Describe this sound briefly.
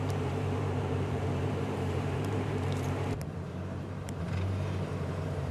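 Engine of a rock-crawling 4x4 running at low, steady revs as it creeps over boulders, with a couple of brief rises in revs.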